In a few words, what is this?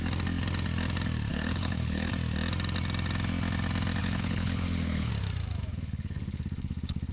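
ATV engine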